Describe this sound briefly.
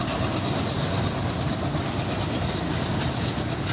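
Freight train's open wagons rolling past close by: a steady rumble with the clickety-clack of wheels over rail joints.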